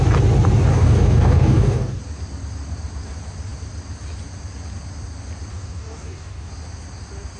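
A low rumble of passing road traffic for about two seconds, then it cuts off abruptly. After that only a faint, steady high chorus of insects such as crickets remains.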